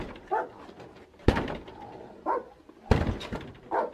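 A door being forced with three heavy blows about a second and a half apart, each with a short ringing tail. A dog barks between the blows.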